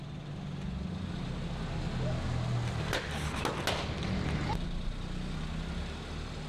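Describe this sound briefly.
A car engine running at low speed as the car's tyre rolls over objects on asphalt.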